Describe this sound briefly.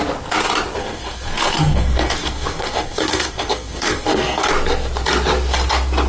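Small scissors snipping through a Tetra Brik milk carton, a series of short, irregular cuts through the stiff carton.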